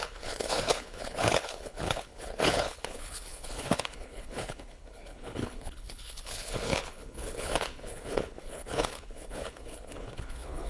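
Soft shaved ice being bitten and chewed, close up: a run of crisp, irregular crunches, several a second, with a quieter stretch about halfway through.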